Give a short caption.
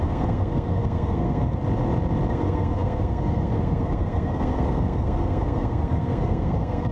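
Road and engine noise of a vehicle driving at a steady speed: a continuous low rumble with a few faint, even tones held over it.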